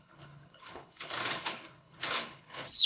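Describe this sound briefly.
Greater green leafbird (cucak ijo) singing in rapid bursts of high, sweeping and falling chirps and whistles.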